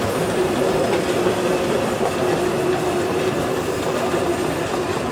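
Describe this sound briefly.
NG/G16 Garratt steam locomotive hauling a narrow-gauge passenger train past, the locomotive working and the carriages rolling on the rails. The sound fades steadily as the train draws away.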